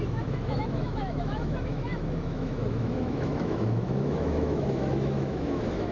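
Road traffic with a vehicle engine running steadily, and people's voices talking in the background during the first couple of seconds.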